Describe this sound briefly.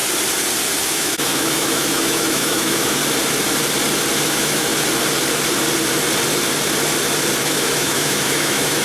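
Multi-blade granite block cutter running, its large segmented circular saw blades cutting through a granite block: a steady grinding hiss over a steady machine hum.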